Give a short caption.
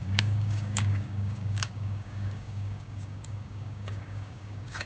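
Scattered light clicks and taps of paper die-cuts and card stock being handled and pressed into place on a card panel.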